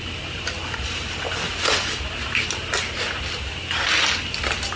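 Handling noise from a handbag's packaging: a few soft clicks, a sharper tap about two seconds in and a short rustle about four seconds in, over a steady low hum.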